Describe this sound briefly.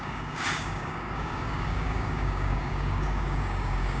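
Heavy diesel dump truck engines running.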